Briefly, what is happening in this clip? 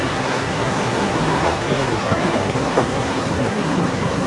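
Steady rush of surf and breaking waves, with wind buffeting the microphone.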